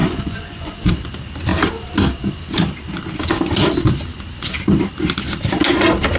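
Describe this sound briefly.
Plastic and metal parts of a photocopier drum unit being handled and pulled apart: scattered clicks and knocks.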